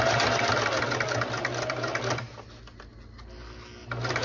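Singer electric sewing machine running a wide zigzag stitch in two runs. It stops about two and a half seconds in and starts again about a second and a half later, as it stitches over the rope core of a feather boa.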